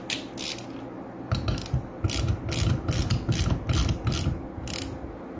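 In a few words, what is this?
ratchet wrench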